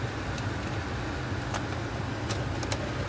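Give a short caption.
Steady cabin noise inside a 2009 Nissan Tiida: the air conditioning blowing cold air from the dashboard vents over the car's low running rumble. A few light clicks come through.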